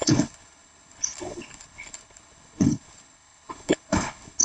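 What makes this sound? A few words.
computer mouse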